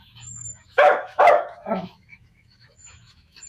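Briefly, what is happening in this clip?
A pack of small dogs barking.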